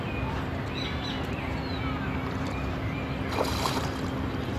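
Outdoor ambience: a steady background wash with faint bird chirps during the first couple of seconds and a steady low hum, broken by a brief noisy rustle about three and a half seconds in.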